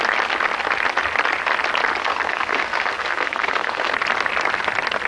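Large audience applauding: many hands clapping in a steady, dense patter.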